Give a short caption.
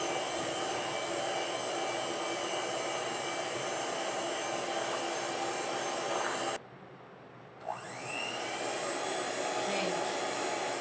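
Handheld electric mixer running steadily, its beaters churning thick liquid soap batter of oil, lye and vinegar as it is beaten toward trace.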